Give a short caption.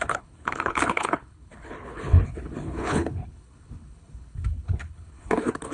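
Fast typing in bursts on a stock CIDOO ABM084 mechanical keyboard with prelubed Flamingo switches, a clacky sound the owner likens to marbles dropping on a desk.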